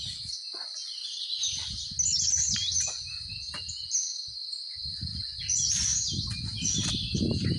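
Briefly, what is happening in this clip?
Many small birds chirping and calling in the trees over a steady high insect drone.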